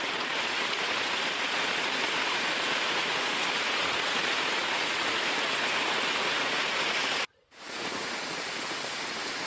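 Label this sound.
rain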